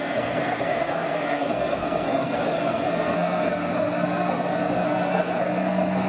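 Electric kitchen blender running steadily, whipping milk and oil into mayonnaise. Its hum steps up slightly in pitch twice as the emulsion thickens and the vortex closes, the sign that the mayonnaise has reached the point.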